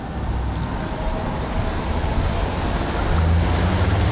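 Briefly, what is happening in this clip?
Street traffic.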